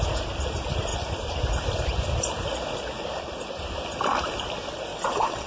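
Cast net being hauled in through shallow pond water: faint water sounds, with two short splashes about four and five seconds in.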